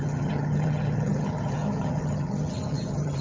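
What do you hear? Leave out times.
A motor running steadily out of sight, a low even hum.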